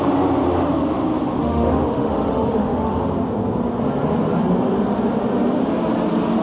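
A field of dwarf race cars running together in a bunched pack on a dirt oval, many engines droning at once, as the field lines up for a restart.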